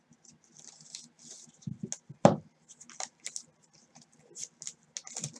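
Scissors snipping open a trading-card pack, with the wrapper crinkling and scattered small clicks, and one louder snap about two and a half seconds in.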